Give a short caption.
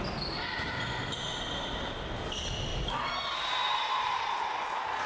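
Volleyball rally on an indoor court: the ball is struck and thuds off the floor, with players' calls and short high squeaks.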